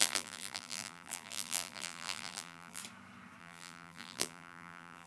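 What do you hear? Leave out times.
A foil Pokémon Roaring Skies booster pack being torn open.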